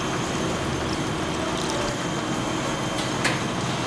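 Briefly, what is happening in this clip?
Automatic bottle-filling machinery running: a steady low hum with a thin high whine over it, and a few sharp clicks scattered through.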